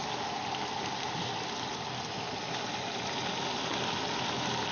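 Shrimp and rice sizzling in a frying pan on a propane camp stove: a steady hiss, with one light tap about four seconds in.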